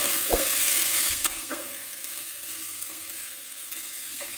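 Sliced onions and green chili sizzling in ghee in an aluminium pressure cooker, stirred with a spatula: a few scrapes and knocks against the pot in the first second and a half, then a steady, quieter frying hiss.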